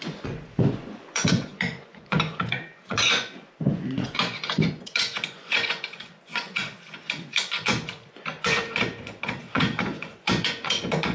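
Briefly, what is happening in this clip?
Socket ratchet wrench clicking in quick back-and-forth strokes as it tightens the bolts that mount a hand-crank winch to a steel tube frame.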